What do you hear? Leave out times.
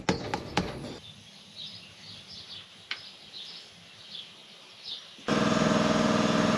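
Air hose chuck filling a low dual rear tire on a truck: a few sharp clicks and knocks as the chuck and gauge are handled, faint bird chirps.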